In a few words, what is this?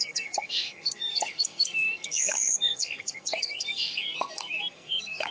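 birds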